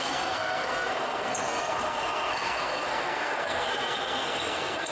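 Badminton rally on a wooden hall court: a few sharp racket hits on the shuttlecock and short shoe squeaks, over a loud, steady hall noise.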